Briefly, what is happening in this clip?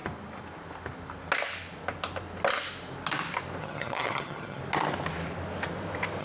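Plastic top cover of a Husqvarna 357 XP chainsaw being unlatched and lifted off to get at the air filter: a scatter of sharp clicks and knocks.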